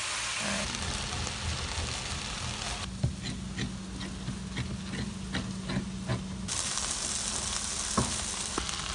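Fish fillets sizzling in oil in a stainless steel frying pan. About three seconds in, the sizzle drops away under a run of sharp knife taps chopping parsley on a wooden cutting board. Loud frying sizzle returns for the last few seconds.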